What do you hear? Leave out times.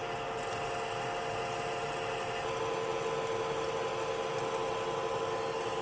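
Large manual metal lathe taking a heavy half-inch-deep roughing cut on a 10-inch bar of 1045 steel with a carbide insert. It runs as a steady machine whine, with several held tones over the even hiss of the cut.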